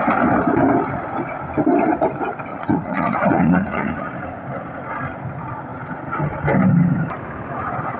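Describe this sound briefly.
Russian-made tractor's engine running under load while its front-loader bucket digs into a pile of broken stone and brick.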